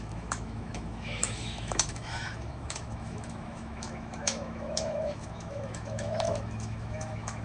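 Sulphur-crested cockatoos feeding on seed on a wooden balcony railing: scattered sharp clicks and taps of beaks and claws on the timber. In the second half a soft, low cooing call repeats several times.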